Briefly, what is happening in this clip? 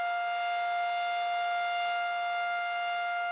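Federal Signal Model 7 outdoor warning siren sounding the Alert signal: one loud, steady tone that holds its pitch.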